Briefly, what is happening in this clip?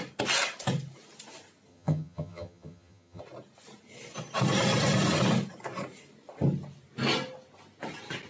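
Parma electric circular saw coasting down after being switched off.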